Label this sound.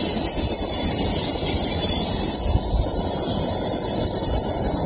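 hiss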